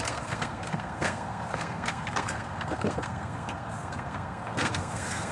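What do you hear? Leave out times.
Cardboard boxes being lifted, set down and slid onto a metal cart and into a minivan's cargo area: scattered knocks and thuds.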